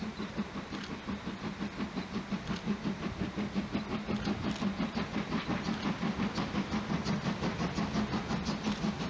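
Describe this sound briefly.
Steam locomotive 01 0509-8 approaching under steam.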